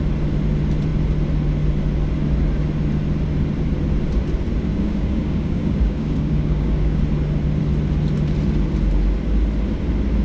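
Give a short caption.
Cabin noise inside a Boeing 737-800 taxiing at low power: a steady low rumble from its CFM56-7B engines with a constant low hum.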